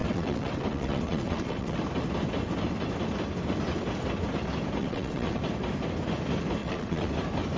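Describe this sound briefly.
Long freight train of hopper wagons rolling past, with a steady rumble and continuous clickety-clack of wheels over the rail joints.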